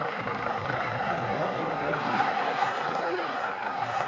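Eurocopter EC145 twin-turbine helicopter hovering overhead: a steady rotor and turbine noise with no change in pitch.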